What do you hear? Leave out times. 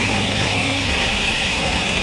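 Honda CB750 chopper's inline-four engine running loud on the move, with a constant rush of wind noise.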